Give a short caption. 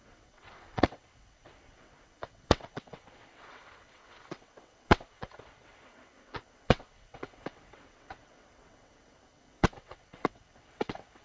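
Aerial firework shells bursting, a string of sharp booms at irregular intervals, about a dozen loud ones with smaller cracks between them.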